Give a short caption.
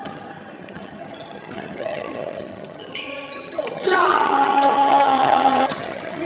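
Live game sound from a college basketball game in a large, echoing gym: a basketball bouncing on the hardwood, sneakers squeaking, and voices calling out.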